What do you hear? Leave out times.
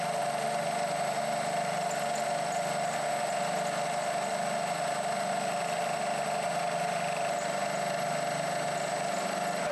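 Bridgeport milling machine running, its spiral end mill cutting the side of a metal block.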